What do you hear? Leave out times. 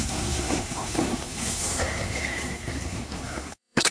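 A woman laughing hard in repeated bursts.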